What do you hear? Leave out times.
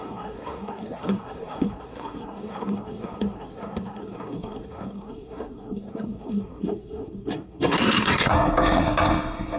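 A glass marble rolling along plastic marble-run tracks with a steady rumble.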